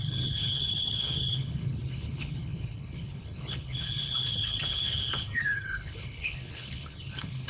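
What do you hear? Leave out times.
Small clicks and clacks of cooked clam shells being handled and pried open.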